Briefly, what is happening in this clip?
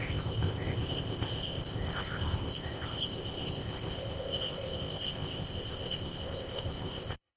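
Steady chorus of insects at dusk, a high, evenly pulsing trill.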